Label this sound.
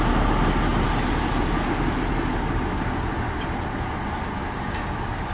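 diesel locomotive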